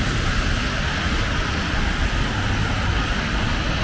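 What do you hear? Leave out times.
Steady street traffic on a wet road: cars passing with a continuous hiss of tyres on wet asphalt over a low engine rumble.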